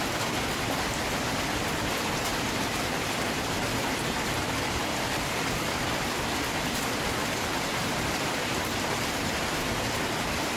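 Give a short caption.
Steady rain falling on dense tree foliage and a wet concrete ledge: an even hiss with a few faint sharper drop ticks.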